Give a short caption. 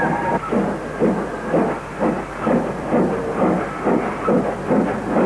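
Steam locomotive.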